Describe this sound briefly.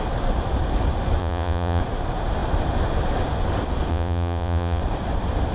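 A car driving along a road: a steady mix of tyre, engine and road noise, with no separate events.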